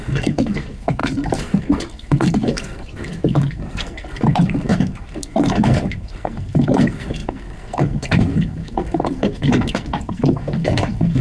...Lunar New Year...mid-winter night...remarkably quiet Korea
전라남도, 대한민국